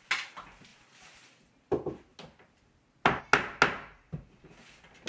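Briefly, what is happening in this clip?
Hammer blows on a wooden ceiling board, nailing it up overhead. The strikes come in quick groups of two to four, with pauses in between.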